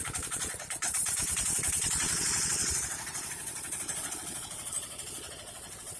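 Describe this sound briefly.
Mini tractor engine running steadily under load while ploughing, with a fast even firing beat.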